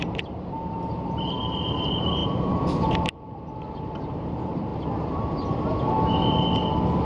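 Rail noise of a red KRL Commuter Line electric train approaching on a curved station track, growing steadily louder, with brief high wheel squeals and a few sharp clicks. The sound cuts off abruptly about two and a half seconds in and starts again quieter before building up.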